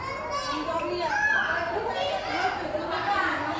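Toddlers babbling and calling out in a crowded nursery hall, several small voices at once over the chatter of women.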